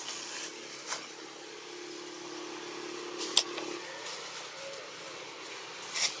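A motor engine humming steadily, fading out about three and a half seconds in, with a few sharp clicks, the loudest just before the hum fades.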